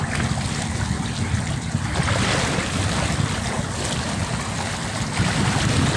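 Wind buffeting the microphone, with small sea waves washing against the rocks; the wash grows louder about two seconds in.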